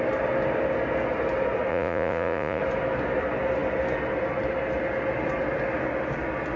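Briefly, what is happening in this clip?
Lionel O-gauge model train cars rolling steadily along three-rail track, a continuous running rumble with a steady hum and faint light clicks.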